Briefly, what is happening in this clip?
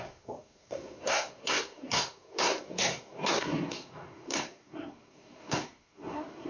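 Small magnetic balls clicking and clacking in quick, irregular bursts as blocks of them are snapped together, pulled apart and set down.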